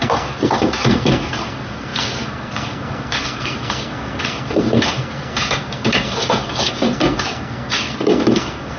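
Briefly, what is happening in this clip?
A metal ladle scraping and knocking against a carbon-steel wok while salt and Sichuan peppercorns are stir-roasted dry.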